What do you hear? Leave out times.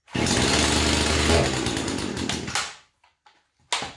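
Poulan Pro PP4218 two-stroke chainsaw being pull-started on choke, which also holds the throttle cracked open. A starter-rope pull comes first.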